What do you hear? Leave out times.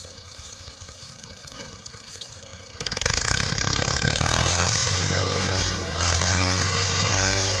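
Fiat 480 tractor's three-cylinder diesel running low.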